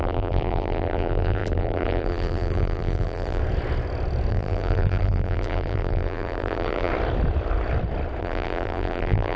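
Piston engine and propeller of a small single-engine training aircraft droning steadily as it comes in low to land, over a strong low rumble.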